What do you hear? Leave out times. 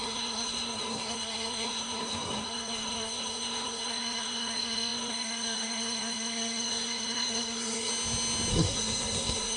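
Hot-air blower of a homemade fluid-bed coffee roaster running steadily during a roast, a motor whine made of several steady tones.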